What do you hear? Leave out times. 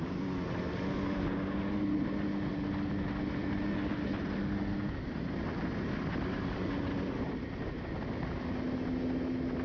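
Off-road motorcycle engine running at trail-riding speed.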